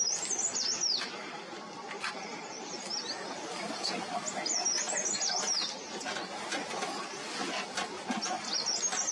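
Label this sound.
songbird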